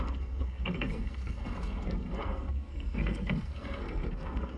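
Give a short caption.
Quadruple sculling boat being rowed.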